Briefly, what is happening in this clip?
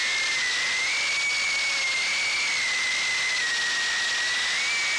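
Motors and 2-inch propellers of a GEPRC Cygnet FPV quadcopter in flight, a steady high-pitched whine whose pitch wavers slightly with throttle changes.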